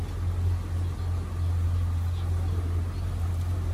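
Tour boat's motor running steadily at low canal speed: a constant low hum, with water rushing past the hull.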